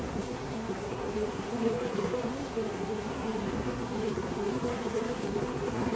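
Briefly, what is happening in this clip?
Honeybee swarm humming steadily, a dense, even buzz from a mass of bees, with a few light taps here and there.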